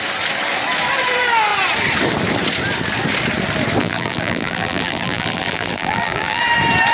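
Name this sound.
bullock cart race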